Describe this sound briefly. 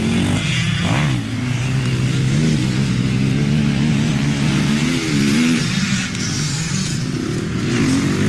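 KTM 250 four-stroke single-cylinder enduro bike engine revving hard, its pitch repeatedly rising and falling through throttle bursts and gear changes on a dirt course.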